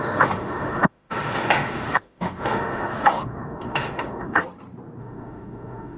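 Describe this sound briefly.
A metal slotted spoon clinking against a small steel frying pan, a scattering of sharp clinks, over a steady hiss of deep-frying batter fritters. The sound comes through a video call and cuts out briefly several times.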